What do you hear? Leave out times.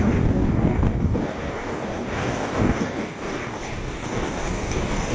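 Wind buffeting the microphone of a camera carried by a downhill skier.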